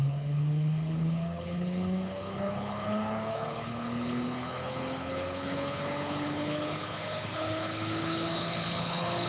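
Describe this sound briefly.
Audi RS4 B9's 2.9-litre twin-turbo V6, fitted with TTE720 hybrid turbochargers, pulling at full throttle on a chassis dyno.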